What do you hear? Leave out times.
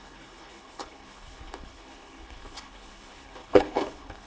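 Scattered metallic clicks and clinks of a ratchet wrench and hand tools as parts are unbolted in a car's engine bay.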